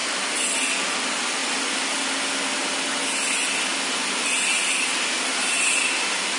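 Steady machinery noise of a packing-machine workshop, a low hum under a constant hiss, with short sharper bursts of hiss every second or so.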